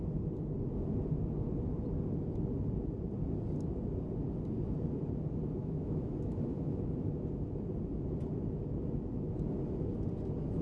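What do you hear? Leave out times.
Steady cabin roar of an Airbus A320-232 in flight, heard from inside the cabin: airflow over the fuselage and the IAE V2500 engines blend into a deep, even rumble, with a few faint clicks.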